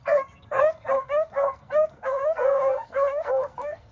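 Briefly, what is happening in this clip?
Beagles baying in short, rapid chop barks while running a rabbit's scent trail.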